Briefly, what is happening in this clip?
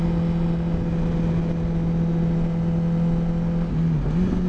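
2009 Honda CBR1000RR's inline-four engine and exhaust under way at speed with wind rushing past.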